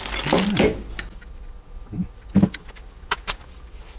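Hard plastic and metal vise parts clicking and knocking as they are handled on a workbench. There are a few separate sharp knocks, the loudest about two and a half seconds in.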